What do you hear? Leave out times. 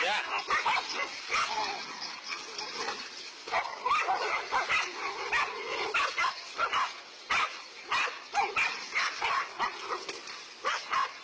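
Several dogs barking continuously at a large snake they have cornered.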